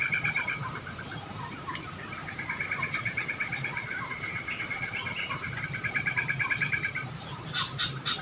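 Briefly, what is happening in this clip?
Steady high-pitched insect chorus.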